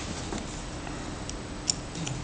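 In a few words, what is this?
metal parts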